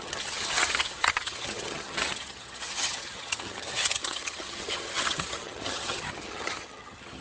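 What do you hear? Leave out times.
Footsteps crunching through dry leaf litter and twigs, with brush and clothing rustling, as several people move through undergrowth.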